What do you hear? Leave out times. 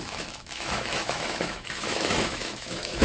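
Plastic wrapping around a bundle of diamond-painting drill bags crinkling and rustling in irregular bursts as it is pulled off by hand.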